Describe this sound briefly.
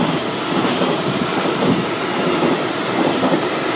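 Container freight train hauled by a JNR EF65 DC electric locomotive passing at speed.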